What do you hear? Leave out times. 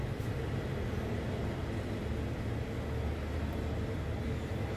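State Railway of Thailand passenger train moving slowly along the platform, a steady low rumble.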